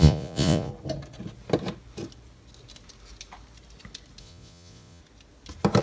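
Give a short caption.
Small tools being put down and handled on a workbench cutting mat: a soldering iron, a solder reel and a superglue tube.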